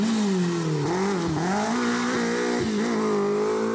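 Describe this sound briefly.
Rally car engine revving hard, its pitch repeatedly climbing and dropping as the car accelerates, brakes and shifts through the bends, fading as it drives off.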